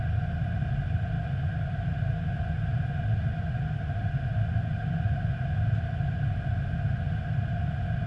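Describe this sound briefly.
Airbus A320 flight-deck noise on approach: a steady low rumble of airflow and engines, with two steady higher hums over it.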